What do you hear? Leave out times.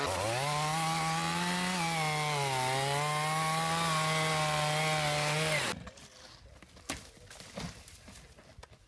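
Two-stroke chainsaw revving with the throttle blipped up and down.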